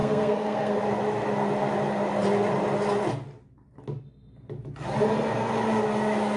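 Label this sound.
immersion blender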